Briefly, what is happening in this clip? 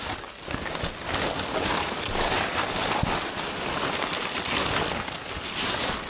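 Crumpled paper, cardboard and plastic bags rustling and crinkling without a break as gloved hands dig through a full bin of packaging waste.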